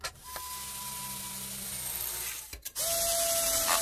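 Electric drill running in two bursts, a steady motor whine over a hiss, the second burst louder and at a lower pitch, and it stops abruptly.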